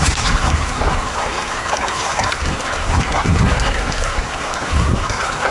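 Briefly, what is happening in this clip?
Shallow river running over stones: a steady rush and trickle of water, with occasional low thumps and brief knocks.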